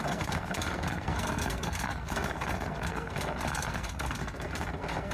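Shopping cart being pushed along a store floor: the wheels roll with a low rumble while the wire frame rattles and clatters continuously, close to the microphone.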